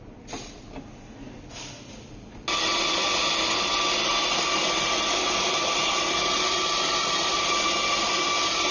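A few light knocks, then about a third of the way in an on-demand espresso grinder's motor starts and runs steadily, grinding coffee beans into a portafilter with a loud, even whir.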